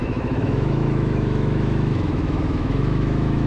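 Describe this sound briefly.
ATV engine running while riding a dirt track.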